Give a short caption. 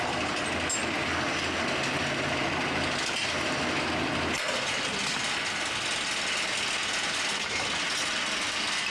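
Pallet lifting machine of a concrete block production line running empty pallets: a steady mechanical clatter throughout.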